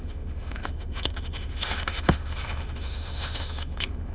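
Paper coin-roll wrapper crinkling and crackling as fingers pick at and peel back its crimped end, with a sharp click now and then, over a steady low hum. A brief high chirp sounds about three seconds in.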